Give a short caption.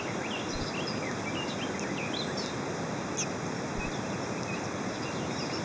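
Many short, high bird chirps scattered throughout over a steady background hiss.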